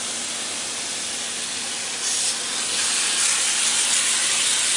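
Water spray from a wand hissing against the fins of a side-by-side's radiator as the cleaner is rinsed off, growing louder about two seconds in.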